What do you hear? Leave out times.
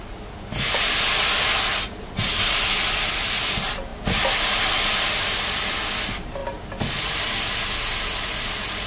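Hot Tefal non-stick frying pan hissing as it sits on a damp towel, steam coming off as the pan is cooled before the next pancake.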